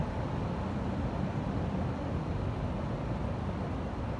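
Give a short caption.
Wind buffeting the microphone: a steady low rumble that never lets up.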